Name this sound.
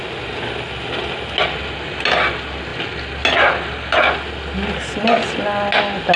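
stir-frying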